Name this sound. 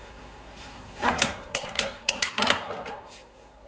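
radiator pipe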